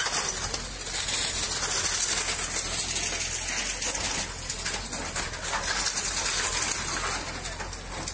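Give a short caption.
JCB backhoe loader's diesel engine running under load, with the crunching and clatter of brick and concrete rubble as the bucket breaks and shifts masonry.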